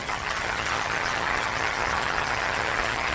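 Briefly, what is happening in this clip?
Studio audience applauding.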